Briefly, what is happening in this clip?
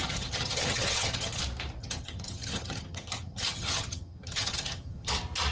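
Parchment paper crinkling and crackling as hands handle it between the plates of a rosin press.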